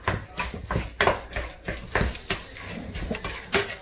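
A metal utensil stirring and mashing a mackerel and egg patty mixture in a glass bowl, clicking and scraping against the glass in a series of irregular strokes, about two to three a second.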